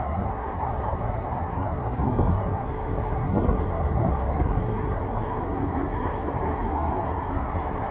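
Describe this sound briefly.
Steady rumble of road traffic from nearby roads and lots.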